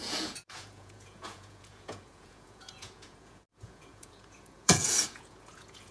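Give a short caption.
A metal ladle scooping broth and meatballs from a soup pot and pouring into a ceramic bowl: scattered clinks and knocks of metal on pot and bowl.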